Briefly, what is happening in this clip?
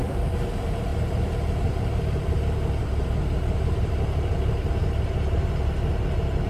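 Semi-truck's diesel engine idling steadily, heard from inside the cab.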